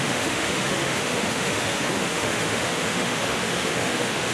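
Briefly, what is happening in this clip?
Steady rush of running water in a rocky forest stream.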